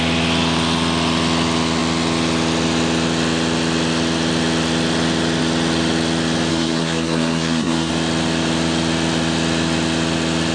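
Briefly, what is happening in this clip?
Single-engine Cessna's piston engine and propeller in steady cruise, heard from inside the cabin as an even, unchanging drone.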